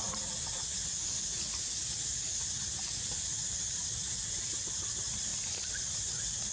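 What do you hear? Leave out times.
Steady high-pitched insect chorus with a fine, fast pulsing, with a few faint clicks and rustles over it.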